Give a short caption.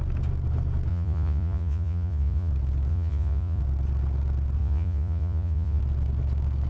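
Car driving on a gravel road, heard from inside the cabin: a steady low rumble of engine and tyres.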